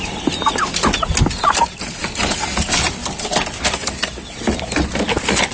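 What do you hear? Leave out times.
Domestic chickens in a wooden coop: many sharp taps and rustles as they peck at feed and move about, with wing flapping and a few short clucks.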